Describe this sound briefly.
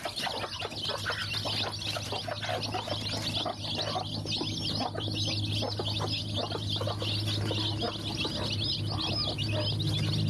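Many young chicks peeping at once, a continuous chatter of overlapping high chirps.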